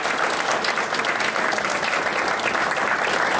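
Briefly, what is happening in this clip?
Audience applauding: many hands clapping steadily and densely, greeting an award announcement.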